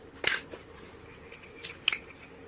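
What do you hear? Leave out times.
Metal spoon and hands handling larva containers.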